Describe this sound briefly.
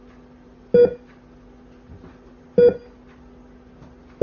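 Hospital heart monitor beeping with each heartbeat.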